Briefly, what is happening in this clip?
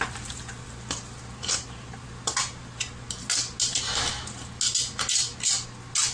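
Metal tongs and a pan clacking against a stainless steel tray as chicken pieces are moved into it: sharp, irregular clinks.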